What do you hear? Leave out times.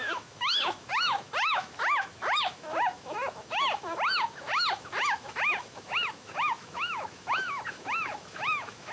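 Newborn Cavalier King Charles spaniel puppies crying.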